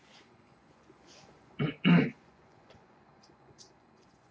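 A person clearing their throat: two short, rough sounds close together about two seconds in. Faint light clicks of parts being handled come before and after.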